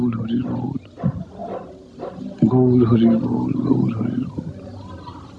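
A man speaking, in two stretches split by a short pause about half a second in; the second stretch is louder and fades toward the end.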